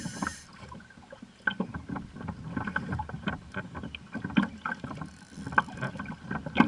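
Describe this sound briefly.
Water slapping and sloshing against the hull of a Hobie trimaran kayak moving on an ocean swell, with many irregular knocks from the hull and a low rumble of wind on the microphone.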